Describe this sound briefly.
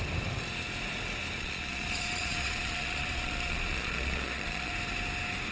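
Jump aircraft's engine and propeller drone heard from inside the cabin, with a steady tone that comes and goes.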